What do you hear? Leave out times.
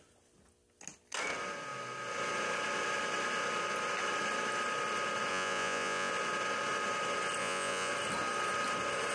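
A few light clicks and knocks.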